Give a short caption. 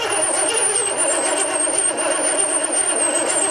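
Starter cranking the 1991 Ford E-150 van's engine continuously without it catching, with a thin wavering high whine over the cranking. The engine won't fire because no fuel is reaching it; the crew suspect both tanks are simply empty.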